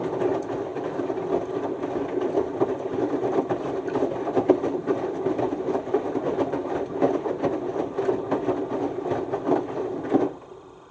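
LG TurboWash 6 Motion front-loading washer's direct-drive drum turning during the first rinse: a steady motor hum with wet laundry tumbling and splashing inside the drum. It stops suddenly about ten and a half seconds in as the drum comes to rest.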